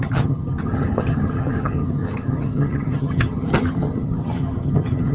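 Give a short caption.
Close-up chewing of taro fudge: soft mouth clicks and smacks at irregular moments, over a steady low hum.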